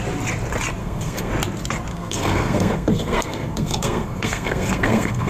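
Metal spoon beating a thick yogurt-and-spice marinade in a bowl: quick, irregular clicks and scrapes of the spoon against the bowl as it stirs.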